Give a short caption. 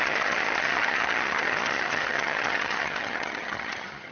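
Audience applauding in a large hall.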